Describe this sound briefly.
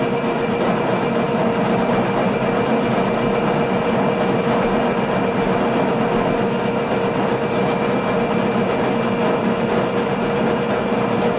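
Ridgid K-50 sectional drain machine running, its electric motor spinning the steel snake cable as it is fed into a floor drain, a steady mechanical whine with rattle.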